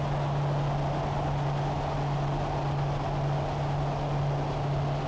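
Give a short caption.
Light propeller aircraft's engine and propeller heard from inside the cabin in cruise: a loud, steady drone with a strong low hum that holds even throughout.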